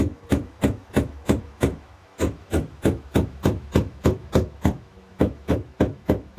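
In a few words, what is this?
hammer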